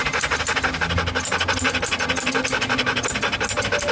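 Grooming scissors snipping through a standard poodle's curly coat: a run of quick, sharp cuts, several a second.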